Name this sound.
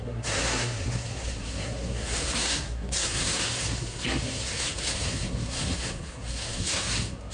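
handling noise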